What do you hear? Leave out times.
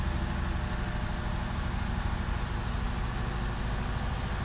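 Jelcz 043 bus's diesel engine running steadily while the bus drives at road speed, heard from inside the cab with tyre and road noise.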